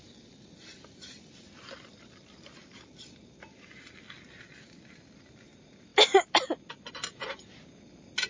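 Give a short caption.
Bread frying in a small pan on a camp stove.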